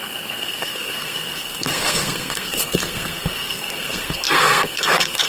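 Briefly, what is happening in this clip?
Steady high-pitched chorus of spring peepers.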